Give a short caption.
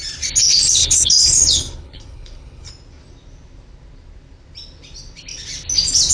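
Palm tanagers chirping close by.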